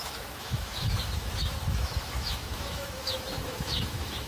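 Small birds giving short high chirps at uneven intervals, over a low, uneven rumble of wind on the microphone.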